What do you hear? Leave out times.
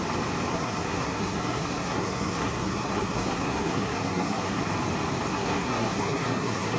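Steady rumble of diesel bus engines running, with no single event standing out.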